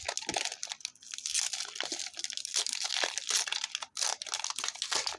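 Pokémon TCG Chilling Reign booster pack's foil wrapper crinkling and tearing as it is pulled open by hand, an irregular run of crackles and rips.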